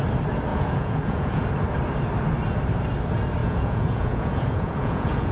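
Steady low rumble of a car driving on a highway, heard from inside the cabin: road and engine noise.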